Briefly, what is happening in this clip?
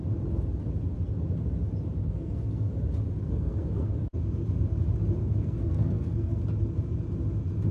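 Vande Bharat Express electric train running along the track.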